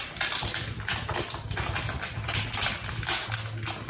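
A pregnancy test's plastic wrapper crinkling and crackling in the hands as it is torn open, in quick irregular crackles.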